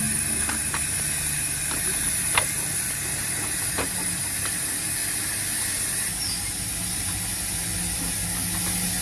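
O gauge model train, a locomotive hauling coal wagons, running along the track: a steady low motor hum with scattered clicks of wheels over rail joints and a steady hiss.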